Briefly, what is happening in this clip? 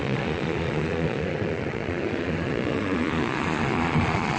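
River water pouring over a low dam's spillway and churning through the rapids below, a steady rushing roar.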